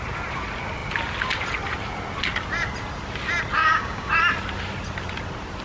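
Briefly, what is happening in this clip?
Birds calling: short, nasal, honking calls in bunches.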